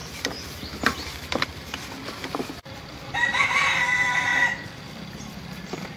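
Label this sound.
rooster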